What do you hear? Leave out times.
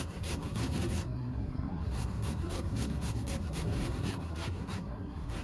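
Raw potato being grated on a metal box grater.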